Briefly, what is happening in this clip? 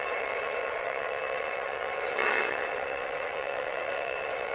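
Lionel O-gauge model freight train running past on the layout track, a steady hum of humming tones and rolling noise.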